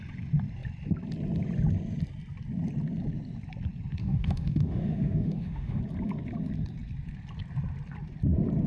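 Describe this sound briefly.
Muffled underwater noise from a submerged camera.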